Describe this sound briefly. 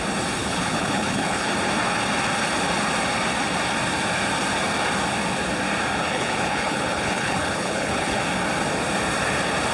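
Steam locomotive 3801 venting steam, a loud, steady hissing roar of steam escaping from low down beside its wheels.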